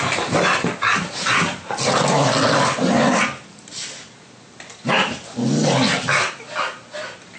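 Dogs play-wrestling, growling and barking in bursts, with a lull around four seconds in and a sharp yip just after five seconds; it quiets near the end.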